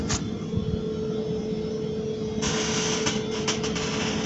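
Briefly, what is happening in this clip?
Steady electrical hum.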